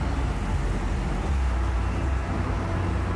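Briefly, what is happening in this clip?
Steady, loud road traffic noise with vehicle horns tooting.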